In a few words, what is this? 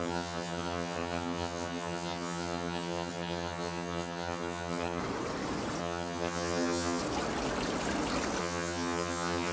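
ambient noise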